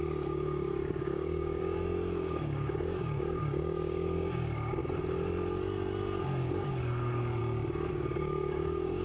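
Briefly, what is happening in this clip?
Small air-cooled single-cylinder four-stroke engine of a 2005 Honda CRF100 dirt bike running continuously on trail.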